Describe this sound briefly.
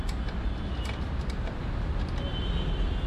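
Steady low rumble of motor vehicles, with many sharp clicks and knocks over it.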